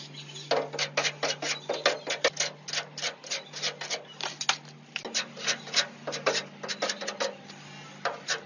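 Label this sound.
putty knife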